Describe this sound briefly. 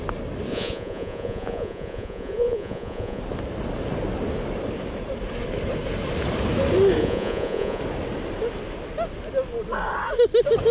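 Shallow surf washing up over the sand in a steady hiss.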